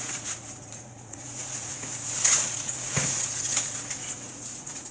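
A tubful of dry potato chips crackling and rustling as a body shifts among them: a string of light crunches, loudest about halfway through.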